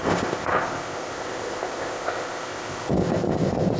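Wind buffeting the camera microphone, starting suddenly about a quarter of a second in. From about three seconds in, a louder, irregular run of knocks and scuffs rises over it.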